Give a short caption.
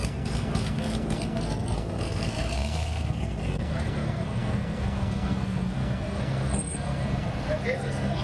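A McLaren 675LT's twin-turbo V8 idling steadily.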